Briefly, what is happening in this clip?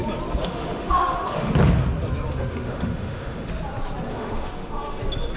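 Futsal match in a sports hall: the ball thudding on the court and off players' feet.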